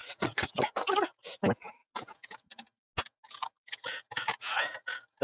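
Unpacking metal bed-frame rails with a box cutter: irregular cutting, rustling and scraping of packaging with scattered clicks, and one sharp click about two and a half seconds in.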